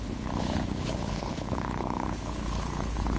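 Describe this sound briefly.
Kitten purring faintly, with a soft, evenly pulsing rhythm.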